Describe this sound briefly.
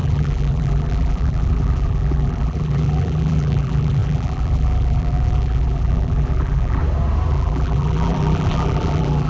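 Side-by-side UTV engine running under way on a trail.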